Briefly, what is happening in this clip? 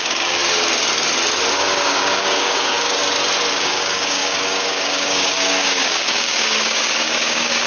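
Craftsman 21-inch push mower's Briggs & Stratton 550 series 140cc single-cylinder four-stroke engine running hard while cutting thick, overgrown grass. Its pitch sags and recovers several times as the blade takes in the heavy grass.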